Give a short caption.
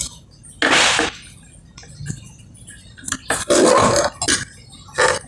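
Hands working the wiring inside an opened active speaker: rustling of wire bundles and clicks and clinks of plastic connectors and the metal bracket.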